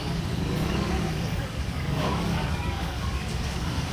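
Street traffic noise: a steady low rumble of road vehicles and engines, with indistinct voices in the background.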